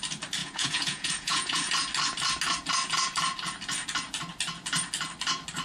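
Quick, light clicking, several ticks a second, of a nut being spun on by the fingers onto a toilet's tank-to-bowl bolt, threads and nut ticking as they turn.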